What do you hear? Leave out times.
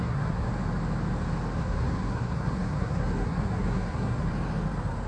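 Caterpillar hydraulic excavator's diesel engine running steadily as the boom and stick move.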